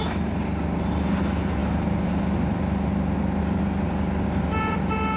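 Steady engine and road noise of a moving motor vehicle, with a vehicle horn sounding: one blast cuts off just after the start, and two more short honks come near the end.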